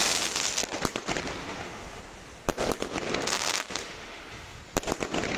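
Fireworks going off: several sharp bangs a second or so apart, each trailed by a noisy hiss.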